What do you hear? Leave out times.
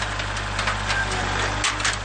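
A Kubota tractor's diesel engine running steadily while its loader grapple crushes a thin aluminum ladder, with many sharp crunches and clanks of bending and snapping metal at irregular moments.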